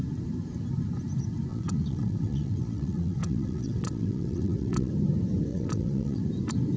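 Steady low rumble on a handheld compact camera's built-in microphone, with faint sharp ticks about once a second.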